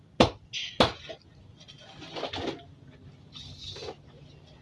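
Sharp, loud knocks in a steady rhythm, about one and a half a second, like hammering or chopping; the last two come in the first second and then the knocking stops. Quieter scattered sounds follow.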